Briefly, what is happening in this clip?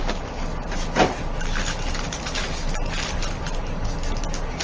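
Foil-wrapped Panini Select card packs being handled and stacked on a table.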